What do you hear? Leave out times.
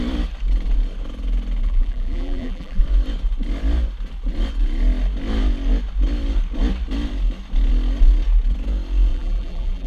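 Dirt bike engine revving up and down as it climbs a rocky trail, with clattering knocks from the bike over rocks and a heavy low rumble on the onboard microphone.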